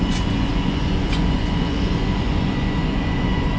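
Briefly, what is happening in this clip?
A steady low mechanical rumble with a faint high hum running through it, and a few faint clicks.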